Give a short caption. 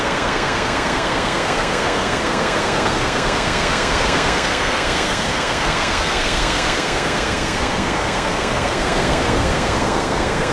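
Steady wash of surf breaking on a sandy beach, with wind rumbling on the microphone.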